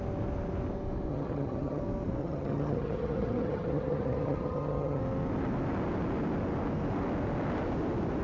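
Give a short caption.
Triumph Daytona 675 inline-three engine running under way, its pitch drifting slowly up and down with road speed, over steady wind and road noise.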